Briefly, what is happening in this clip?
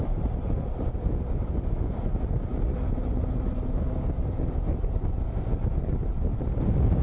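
Steady rush of wind buffeting the microphone of a camera on a motorcycle cruising at highway speed, mixed with the bike's running and road noise.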